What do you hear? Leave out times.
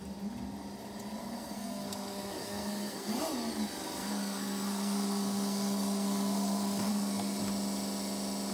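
A small electric motor runs with a steady hum.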